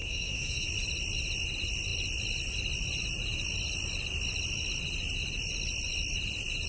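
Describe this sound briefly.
A chorus of crickets and other insects trilling at several high pitches, one of them pulsing rapidly and another in broken bursts, over a low background rumble.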